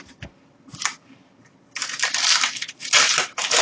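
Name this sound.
card pack wrapper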